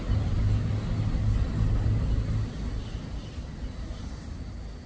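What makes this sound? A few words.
background rumble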